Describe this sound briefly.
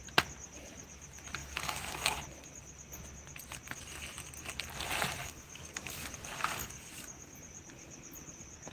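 Crickets trilling steadily in a high, fine pulse, faint, with a few soft clicks and rustles near the microphone.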